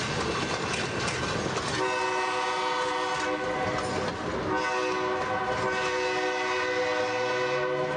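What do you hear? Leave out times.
EMD SD10 diesel locomotive of the Milwaukee Road passing close by with its train, engine running and wheels clattering over the rail joints.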